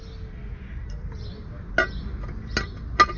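A few sharp metal clinks, three in quick succession with the last the loudest, as tools and the oil-filter cover are worked back onto a truck's gearbox.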